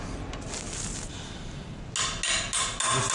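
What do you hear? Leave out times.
Small loose steel parts clinking and clattering as they are handled and sorted by hand.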